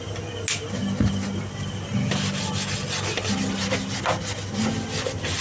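A hand wiping marker writing off a small whiteboard: a faint rubbing that starts about two seconds in and goes on to the end. A sharp click and a soft thump come before it, and another sharp click partway through.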